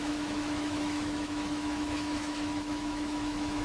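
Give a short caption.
Horizontal band sawmill running with its blade cutting through a log: a steady sawing noise over a strong low hum.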